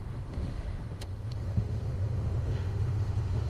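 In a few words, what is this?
boat engine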